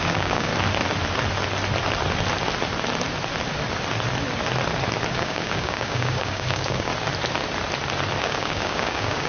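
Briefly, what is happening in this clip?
Steady heavy rain falling, with the close patter of many individual drops and a faint low hum underneath.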